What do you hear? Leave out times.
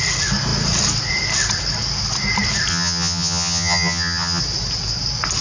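Outdoor forest ambience: a steady high-pitched hum over a low rumble.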